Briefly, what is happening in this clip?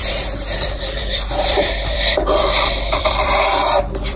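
Pencil drawing on paper.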